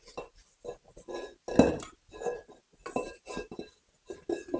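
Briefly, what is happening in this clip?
Spatula scraping and knocking against a stainless steel mixing bowl in about a dozen quick strokes, the metal bowl ringing faintly after each, as macaron batter is folded.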